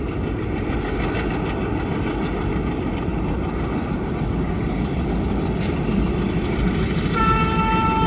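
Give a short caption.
Twin ALCO diesel locomotives chugging as they haul a freight train across a long bridge. The engine and wheel rumble grows steadily louder as the train approaches.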